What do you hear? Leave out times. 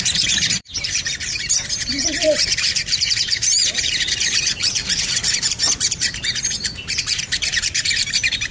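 Small songbirds of the sunbird family singing.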